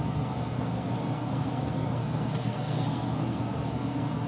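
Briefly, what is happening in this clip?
A steady low background hum.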